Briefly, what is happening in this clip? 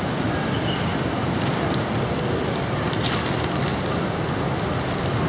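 Steady rushing background noise.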